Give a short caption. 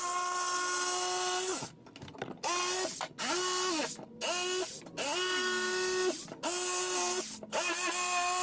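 Corded jigsaw cutting a 3/4-inch alder board, running in bursts.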